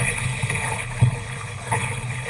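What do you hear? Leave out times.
Water rushing and splashing along the hull of a Mercury-class sailboat sailing through small waves, over a steady low rumble.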